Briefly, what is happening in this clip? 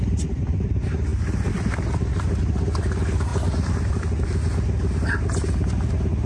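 An engine running steadily at a constant speed, a low, even hum with no change in pitch.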